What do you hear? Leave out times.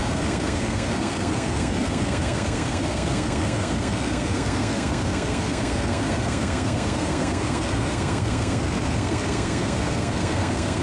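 Water pouring over a low dam onto the rocks below: a steady, even rush.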